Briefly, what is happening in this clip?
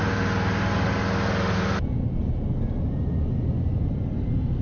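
Pickup truck driving on dirt roads.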